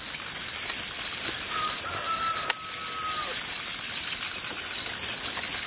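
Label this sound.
irrigation water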